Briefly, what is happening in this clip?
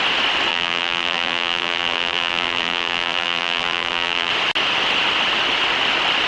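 Steady rushing of the Brooks River's flowing water, an even hiss that holds unchanged throughout.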